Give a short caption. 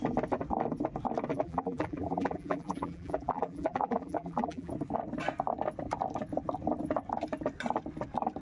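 Heavy cylindrical granite grinding stone turned and rocked by hand in a granite mortar, crushing roasted seeds and greens with a little water: a fast, uneven run of stone-on-stone knocks and gritty scraping.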